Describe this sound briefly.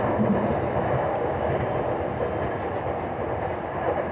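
Sotetsu 8000 series electric train running on curved track, a steady wheel-and-rail rumble that fades as it draws away.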